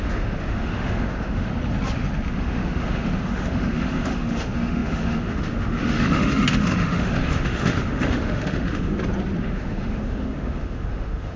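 Wet-weather street ambience: a steady hiss of rain and wet traffic over a low rumble, with a vehicle passing and swelling louder about five and a half to eight and a half seconds in.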